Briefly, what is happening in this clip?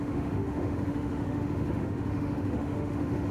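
Wooden river boat's engine running steadily: a constant drone with one steady hum.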